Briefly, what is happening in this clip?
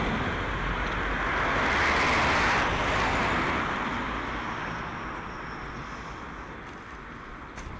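Road traffic going past close by.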